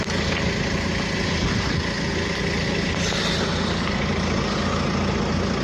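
Engine of a Toyota Hiace van idling steadily, left running after a jump start to charge its flat battery.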